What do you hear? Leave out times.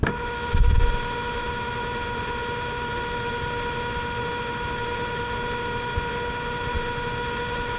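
Playback of an old 3M AVX 60 cassette recording: a click and a low thump.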